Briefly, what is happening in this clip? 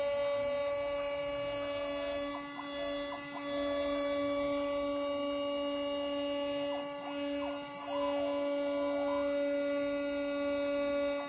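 CNC router's 1500 W spindle running with a steady high whine while its bit mills a circular cut in a wood panel.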